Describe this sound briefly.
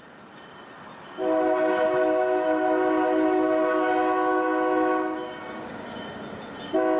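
EMD GP9 diesel locomotive's air horn sounding four blasts for a road crossing, the last held longest. After the horn stops, the locomotive and its freight cars rumble past at a lower level.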